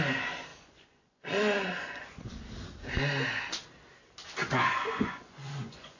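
Several short, breathy, wordless vocal sounds like gasps and exclamations, each rising then falling in pitch, separated by short pauses, with a brief soft thump about two and a half seconds in.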